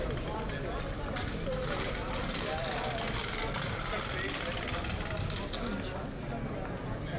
Hal, flea market.
Sur la brocante de Hal, beaucoup de monde, on y parle flamand, un peu français, le carillon puis les cloches de la majestueuse église Sint-Martinuskerk.